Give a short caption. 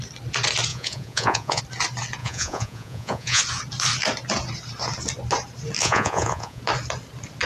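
Paper page of a hardcover picture book being turned and pressed flat by hand: a faint run of crinkles, rustles and soft clicks.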